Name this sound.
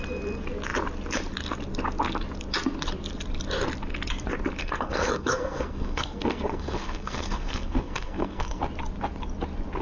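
eating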